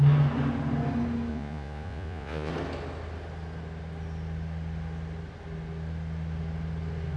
Rue de Laeken, Brussel, Belgium - Deconstruction site and bells
Chantier, cloches à midi.
Tech Note : Sony PCM-D100 wide position from a window at the 2nd floor.
Région de Bruxelles-Capitale - Brussels Hoofdstedelijk Gewest, België / Belgique / Belgien